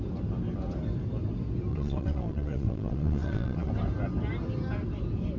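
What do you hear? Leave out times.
Steady low rumble of a Vande Bharat Express electric train running at speed, heard from inside the coach, with voices of other passengers faint in the background.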